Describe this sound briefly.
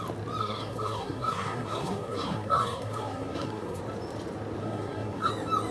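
German Shorthaired Pointer puppies, about five weeks old, whimpering faintly.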